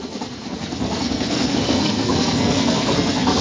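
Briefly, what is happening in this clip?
Harz narrow gauge steam locomotive sounding its whistle.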